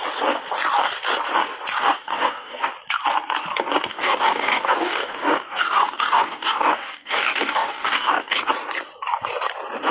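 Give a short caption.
Close-miked crunching and chewing of frozen mixed-berry ice dusted with matcha powder: a dense, steady run of crackly bites and cracks.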